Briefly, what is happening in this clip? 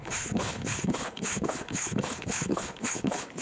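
Foot pump being worked fast to inflate the inflatable keel of a PVC boat through a hose.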